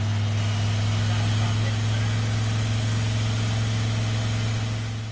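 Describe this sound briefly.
A 1969 Corvette's 350 Chevy small-block V8 running steadily while its total advance timing is set.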